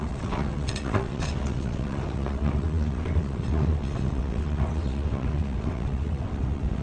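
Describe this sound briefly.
Escalator running with a steady low rumble.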